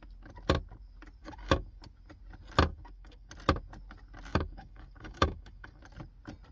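Small ratchet and socket clicking as it is worked back and forth to back out an 8 mm screw: a sharp click about once a second, with lighter ticks between.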